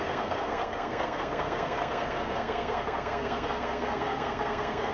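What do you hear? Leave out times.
Antique power shovel's big diesel engine running steadily, heard close up in the engine house.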